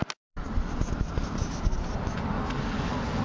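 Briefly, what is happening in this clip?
Street traffic noise from cars and a column of vintage trams approaching, a steady rumble and hiss.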